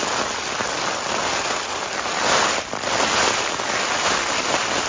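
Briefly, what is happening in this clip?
Heavy rain and strong wind beating on the fly of a Hilleberg Soulo tent, heard from inside.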